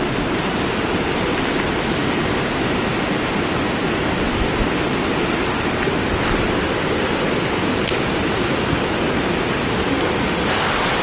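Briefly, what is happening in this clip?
Steady rush of a river and waterfall.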